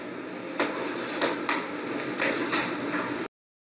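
Steady room noise with a handful of short, sharp knocks or taps, about five of them at uneven intervals, cutting off abruptly to dead silence about three and a half seconds in.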